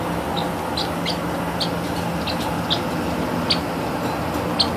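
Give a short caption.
Parrotlet giving about ten short, high chirps at irregular intervals.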